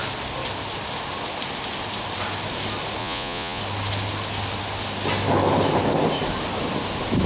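Steady rain falling, with a roll of thunder swelling about five seconds in and a single sharp bang near the end.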